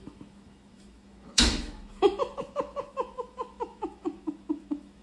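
A dog bangs once against a glass sliding door, a sharp knock on the glass. A quick run of about fourteen short vocal notes follows, about five a second, falling slowly in pitch.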